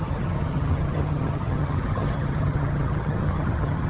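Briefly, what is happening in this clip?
Downtown street traffic: a steady low rumble of passing cars and buses.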